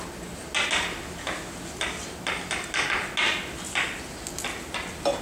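Chalk writing on a blackboard: an irregular run of short taps and scratches as the letters are formed, a few each second.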